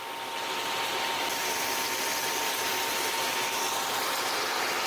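Ground beef, onions and peppers sizzling steadily in a frying pan, with a faint steady high tone underneath.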